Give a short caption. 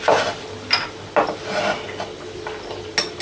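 Kitchen knife knocking and scraping on a plastic cutting board as chopped garlic is gathered into a small bowl: about five separate knocks with faint scraping between them.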